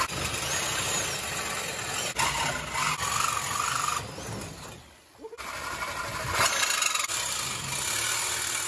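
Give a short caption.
Angle grinder with a cut-off wheel cutting through a steel exhaust header tube.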